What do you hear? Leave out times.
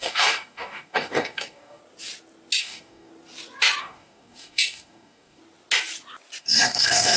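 Rubbing and scraping on a rusty metal bench grinder as it is handled. It comes as a series of short rough bursts with silent gaps between them.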